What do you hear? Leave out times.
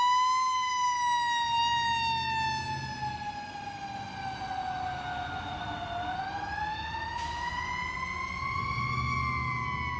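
Road traffic passing.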